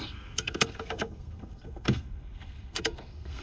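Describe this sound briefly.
Irregular clicks and small clattering knocks of a hand tool and plastic wiring connectors being worked loose at a Toyota Prius's 12-volt auxiliary battery, to disconnect it. A steady low rumble runs underneath.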